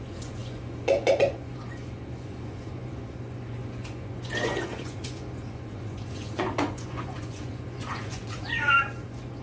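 Water sloshing and splashing as a plastic dipper scoops it, with a couple of loud splashes about a second in, and a kitten meowing near the end. A steady low hum runs underneath.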